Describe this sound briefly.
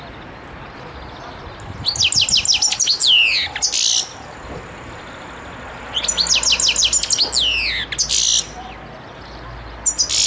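European goldfinch singing.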